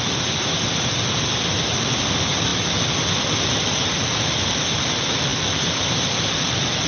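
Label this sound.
waterfall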